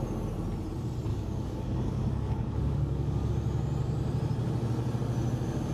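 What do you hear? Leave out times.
Semi truck's diesel engine running under way, heard from inside the cab. The engine note dips and comes back a few times as the truck works through its gears, with a faint high whistle rising and falling along with it.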